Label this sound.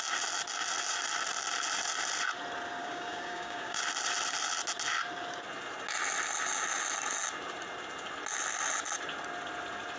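welding arc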